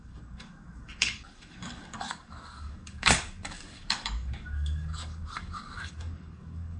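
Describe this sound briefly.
Metal engine parts being handled and set down on a workbench: scattered sharp knocks and clicks, first from a motorcycle carburetor and later from the RZ350's two-stroke cylinders and a piston.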